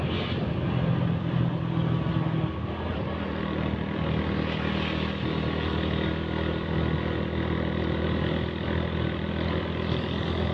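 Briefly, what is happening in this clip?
Engine of a moving road vehicle heard on board, running steadily at cruising speed with road and wind noise.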